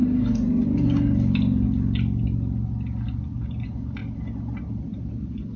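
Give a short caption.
A person chewing a mouthful of soft cookie, with wet mouth clicks and lip smacks scattered through.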